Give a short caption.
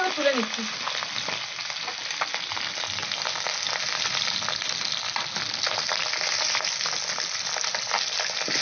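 Small tengra catfish frying in hot mustard oil in a kadai: a steady, dense sizzle.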